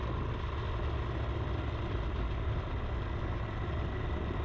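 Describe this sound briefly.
Suzuki FZ 50 moped's small two-stroke single-cylinder engine under way.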